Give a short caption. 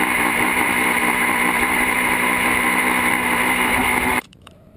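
Sport motorcycles in city traffic.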